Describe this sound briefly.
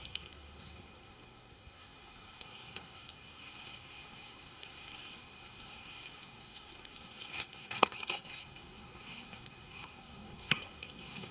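Knife chopping fresh herbs and celery leaves on a wooden cutting board.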